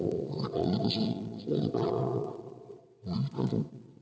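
Hell Box ghost box app sweeping through its sound banks: a rapid stream of chopped, garbled sound fragments, loud at first and fading, with a second short burst near the end.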